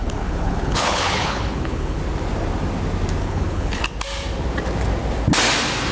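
PCP air rifle fired once about five and a half seconds in, a sharp crack, the loudest sound here, a shot of about 918 fps over the chronograph. A few short clicks of the rifle being handled come just before it, and a separate sharp burst that fades out over a second comes about a second in.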